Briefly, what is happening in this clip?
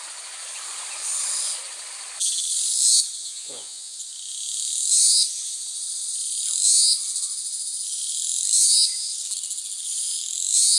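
Insects calling in a high-pitched chorus.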